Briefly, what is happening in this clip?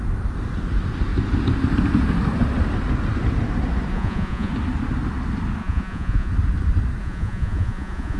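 Road traffic on a highway bridge.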